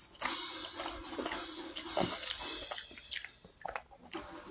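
A person chewing a mouthful of potato wedge fry, with irregular soft crunches and mouth clicks.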